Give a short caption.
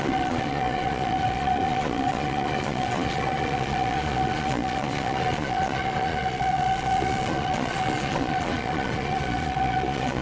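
KRL commuter electric train passing close by, its wheels clattering over the rail joints with a steady low rumble. A steady high warning tone, the level crossing's alarm, sounds over it.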